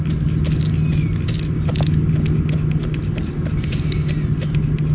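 A brown hen pecking feed pellets from a plastic cup: a run of short, irregular clicks over a steady low hum.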